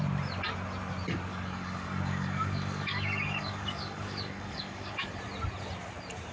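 Helmeted guinea fowl giving short, sharp single calls, about six of them spaced unevenly a second or more apart, over a background of faint high chirping.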